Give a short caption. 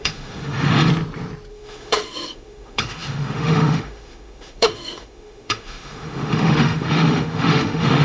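Cake-decorating turntable turned by hand while a spatula smooths whipped-cream frosting.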